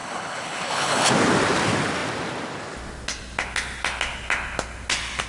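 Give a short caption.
Sea waves breaking and washing in: four slow swells of surf, each weaker than the last.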